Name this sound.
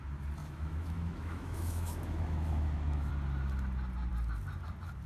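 vehicle engine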